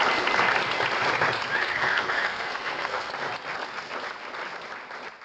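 Audience applauding: dense clapping that fades steadily away.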